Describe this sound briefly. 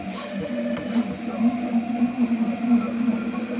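3D printer at work, its motors whirring and clicking, under several steady tones held at once: the part-cooling fan's air blowing across the half-printed pipes of a four-tone train whistle makes the print sing.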